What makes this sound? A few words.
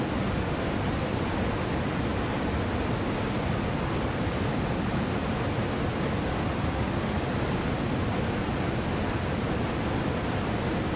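rapids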